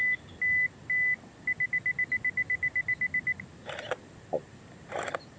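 Nikon D3100 DSLR self-timer beeping, about two short beeps a second, then quickening to a rapid run of beeps for about two seconds. The shutter then fires with a click, and another click follows about a second later.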